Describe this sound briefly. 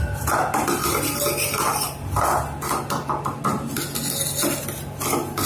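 Metal spoon stirring dry cornflour mixed with chilli powder and salt in a ceramic bowl, with irregular scrapes and clinks of the spoon against the bowl.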